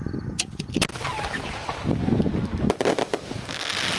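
12-inch aerial fireworks shell with rising effects: a few sharp reports about half a second to a second in, more bangs about three seconds in, then a dense crackling hiss as the stars burst near the end.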